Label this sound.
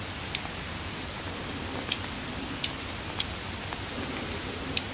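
clicks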